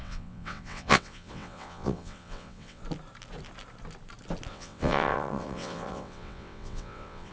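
Kayak and fishing gear being handled: scattered knocks and clunks, one sharp knock about half a second in, and a short rushing, scraping noise around four and a half seconds in.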